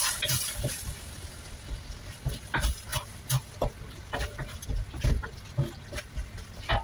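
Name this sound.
wok stirring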